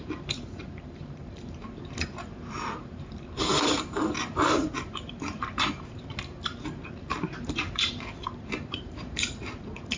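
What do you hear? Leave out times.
A person slurping kimchi udon noodles and chewing them, with several loud slurps spread through and quieter wet chewing between.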